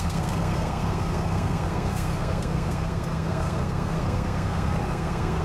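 Steady low drone of an intercity coach's engine and road noise, heard from inside the passenger cabin while it cruises along the highway.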